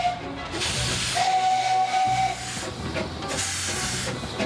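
Replica of Stephenson's Planet steam locomotive hissing, releasing steam in bursts, with a steady whistle note sounding briefly at the start and again for about a second.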